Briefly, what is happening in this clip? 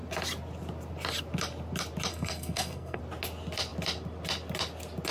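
Kitchen knife chopping a potato into cubes on a wooden cutting board.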